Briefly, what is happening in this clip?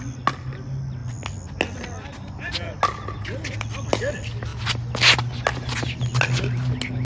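Pickleball paddles hitting a plastic pickleball in a drill rally.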